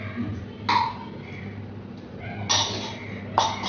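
A steel spoon clinking against a stainless steel bowl and plate-ware during a meal: three short, sharp clinks, about a second in and twice near the end.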